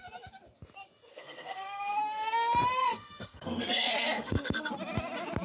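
Goats bleating: one long, slowly rising bleat, then a louder wavering bleat and another starting near the end. A few sharp knocks come in between.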